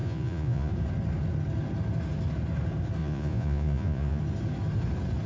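Vietnamese festival drums (trống hội) played in a loud, continuous roll, dense and heavy in the low end, with no separate beats standing out.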